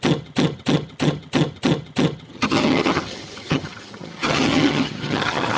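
Snow shovel with a plastic blade scraping and pushing across packed snow. Before it comes a quick run of about eight crunching strokes, roughly three a second.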